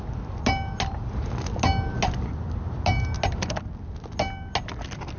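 Click-type lug torque wrench, set to 100 foot-pounds, clicking as the lug nuts reach the set torque: five sharp double clicks with a short metallic ring, a little over a second apart.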